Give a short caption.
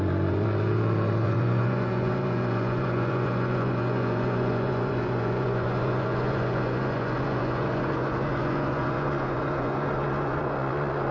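Yamaha Mio Sporty scooter's air-cooled single-cylinder four-stroke engine, running on diesel-grade engine oil, accelerating hard.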